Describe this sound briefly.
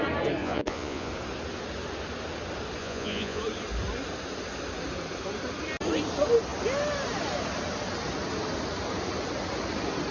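Trevi Fountain's water cascading into its basin: a steady rush of falling water.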